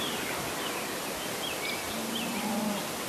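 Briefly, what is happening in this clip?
Songbirds chirping in woodland: many short, high calls throughout.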